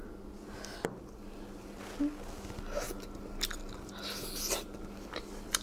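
Close-miked chewing and biting of spicy stir-fried shellfish, with short irregular mouth clicks and crackles over a steady low hum.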